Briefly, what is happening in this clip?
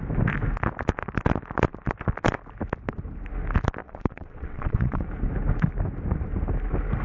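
Spray thrown up by a Hobie Bravo catamaran's hull spattering against the camera housing at speed: a rapid, irregular crackle of sharp hits over a steady low rush of wind and water.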